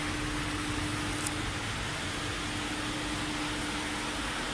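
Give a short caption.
Paint spray booth ventilation running: a steady rush of moving air with a faint steady hum underneath.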